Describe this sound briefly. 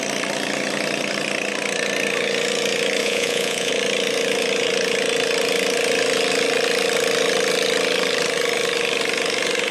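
Modified garden pulling tractor's engine running hard under load while dragging a weight-transfer sled.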